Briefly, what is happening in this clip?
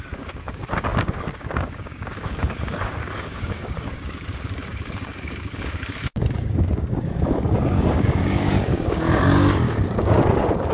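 ATV engine running while riding, with wind buffeting the microphone.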